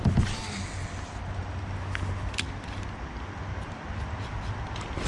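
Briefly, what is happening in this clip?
A few sharp clicks over a low background.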